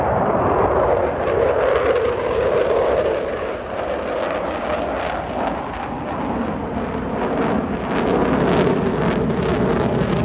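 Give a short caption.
Blue Angels F/A-18 Super Hornet jets roaring past at low level.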